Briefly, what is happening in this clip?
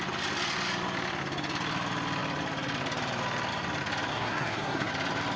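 Small gasoline engine of a rooftop construction hoist winch running steadily at a constant speed, driving the winch as it hoists a load.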